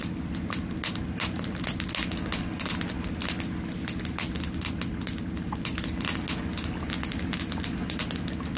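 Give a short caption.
Wood fire crackling and popping in a metal fire basket.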